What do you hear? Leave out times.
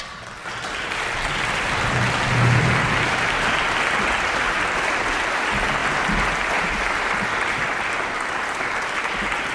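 Audience applauding in a concert hall.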